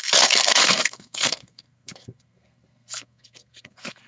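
A trading-card pack wrapper being crinkled and torn open, a loud crackle for about a second with a shorter rip just after, followed by a few light clicks and taps of cards being handled.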